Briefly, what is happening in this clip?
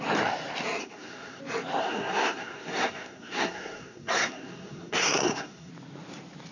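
A Dobermann breathing hard in a string of short, noisy huffs while play-biting a hand, about seven of them.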